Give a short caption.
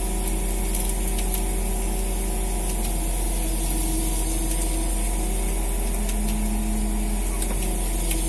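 Fishing boat's engine and line hauler running steadily while a longline is hauled in, with wavering tones that rise and fall.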